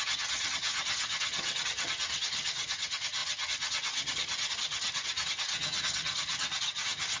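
Hand wet-sanding with 240-grit wet sandpaper on an aluminium alloy wheel rim: quick, even back-and-forth strokes, many a second, scratching steadily on the wet, soapy metal as the curb rash is ground down.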